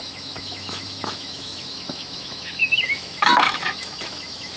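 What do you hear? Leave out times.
Insects chirring steadily, with scattered scrapes and knocks of a steel trowel and tools on stone, soil and concrete as a garden path is laid.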